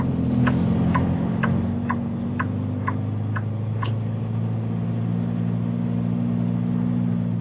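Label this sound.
truck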